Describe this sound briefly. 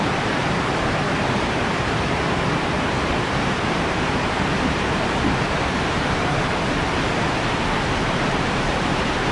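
Heavy rain pouring down, a loud steady hiss with no letup.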